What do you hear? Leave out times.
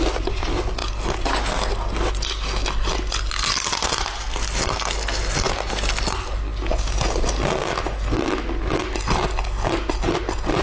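Frozen passion fruit ice being bitten and chewed: a continuous run of sharp, crisp crunches as the hard ice breaks between the teeth.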